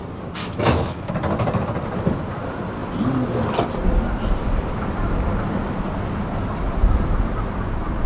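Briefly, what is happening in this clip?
Tram interior at a stop: a series of knocks and clunks as the doors work.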